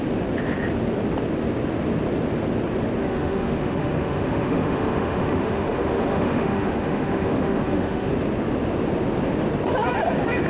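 Steady low rumble of outdoor street ambience, even throughout with no distinct events.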